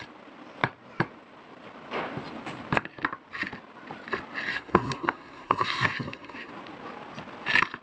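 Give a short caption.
Small white clay cups (kulhads) being handled on a plate: irregular taps, clicks and short scrapes of clay against the plate and fingers.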